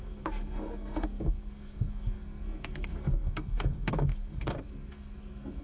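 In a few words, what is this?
car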